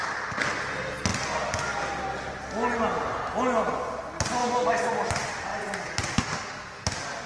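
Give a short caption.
Basketballs bouncing again and again on an indoor sports-hall floor during dribbling drills, with voices talking in the background.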